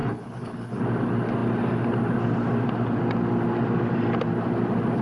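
A machine running steadily, a level drone with a few steady low tones under a noisy hiss, setting in about a second in, with a couple of faint clicks.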